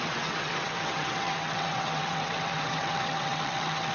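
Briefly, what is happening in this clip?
Hasatsan H2050 vacuum hazelnut harvester running steadily while it harvests through three suction hoses: a constant machine hum under a rushing of air.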